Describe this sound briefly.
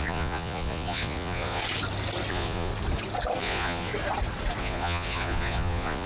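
Water lapping and splashing against a small wooden boat's hull, over a steady low hum, with scattered short clicks and knocks.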